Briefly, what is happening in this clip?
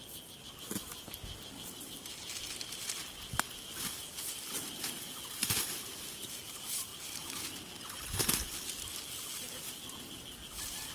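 Dry wheat stalks rustling and crackling as they are handled during hand harvesting.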